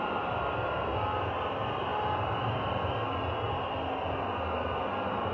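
A steady, even background noise with no distinct events, starting after a brief sharp drop in level at a cut.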